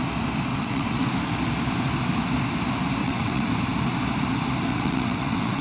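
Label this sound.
aircraft engine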